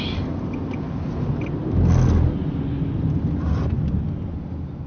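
Road and engine noise inside a moving car, a steady low rumble with a brief louder swell about one and a half seconds in.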